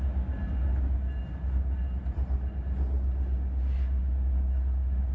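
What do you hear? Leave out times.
Freight train cars rolling past at close range: a loud, steady low rumble of steel wheels on rail with occasional clanks.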